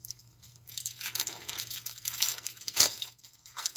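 Clear plastic wrapper on a pack of game cards being torn open and peeled off by hand, crinkling, with one sharp crackle about three seconds in.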